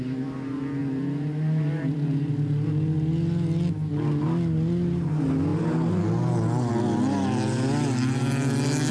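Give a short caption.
Racing car engines at full throttle on a dirt off-road track.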